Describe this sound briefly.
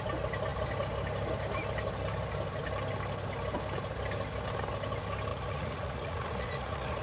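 De Havilland Canada DHC-2 Beaver floatplane's radial engine and propeller running steadily as the plane taxis on the water, heard from a distance as a droning hum.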